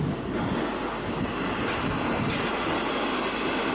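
Steam locomotive working slowly under steam, its exhaust and running noise steady, with two short sharp sounds about halfway through.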